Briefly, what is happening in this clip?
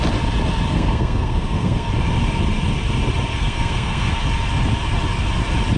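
Road bike in motion: wind buffeting the camera's microphone over a steady rumble of tyres on the road.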